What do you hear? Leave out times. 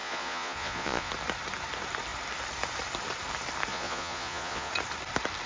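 Steady crackling patter with scattered sharp pops, heaviest in the upper range: bacon sizzling in a pan on a propane camp stove, mixed with rain falling on the camper's shelter.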